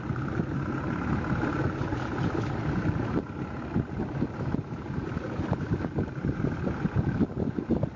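Boat engine running steadily at idle, with wind buffeting the microphone.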